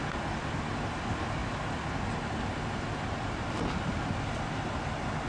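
Steady highway traffic noise from cars and trucks moving past on a two-lane highway. A single sharp knock stands out about three and a half seconds in.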